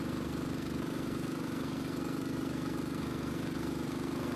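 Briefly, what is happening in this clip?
Royal Enfield motorcycle engine running at a steady cruising speed, its pitch holding even.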